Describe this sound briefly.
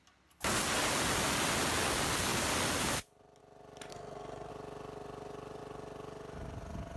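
Small 11-litre, 1 hp air compressor.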